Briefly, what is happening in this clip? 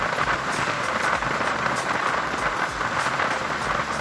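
Steady road and wind noise of a moving vehicle, heard through an open side window: an even rushing hiss over a low rumble.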